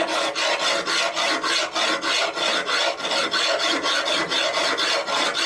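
Heavy-duty horseshoe rasp scraping across a forged steel knife blade in rapid, regular back-and-forth strokes, hogging off metal to rough out the blade shape while the steel is still soft and unhardened.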